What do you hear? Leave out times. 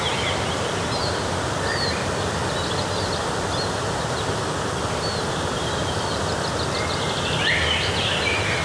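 Steady rush of a waterfall with many small songbirds chirping and singing over it, including a few longer whistled notes.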